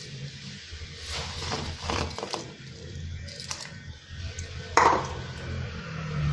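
Washed rice being tipped from a steel bowl into a pot of boiling milk: soft scattered rustling and splashing, with a sharper knock about five seconds in, over a low steady hum.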